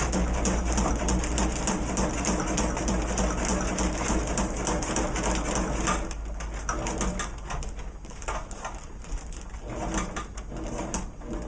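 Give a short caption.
Sewing machine running at speed, stitching a long seam through layers of kite fabric.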